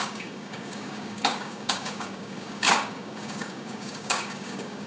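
Cardboard baking-mix box being opened by hand and a pouch pulled out of it: about five short tearing and crinkling sounds, a second or so apart.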